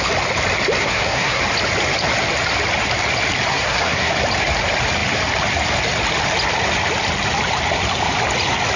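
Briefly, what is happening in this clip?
Shallow stream rushing and babbling over stones, a steady flow of water that starts after a brief silent gap.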